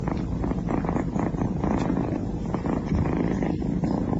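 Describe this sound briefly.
Kittens purring, a steady low rumble.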